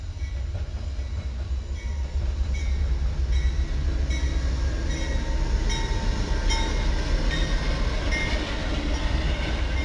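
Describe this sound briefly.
A train rolling past.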